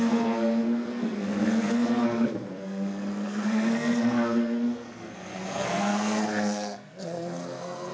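Ginetta G50 GT race cars' 3.5-litre V6 engines as the cars drive past one after another down the pit lane at steady revs, the note swelling as each car passes and dipping briefly between cars.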